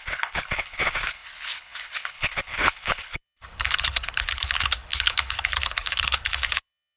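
Rapid computer keyboard typing: a dense run of quick key clicks lasting about three seconds, starting about halfway through and cutting off suddenly. Before it, a few soft taps of a cardboard box and paper being handled.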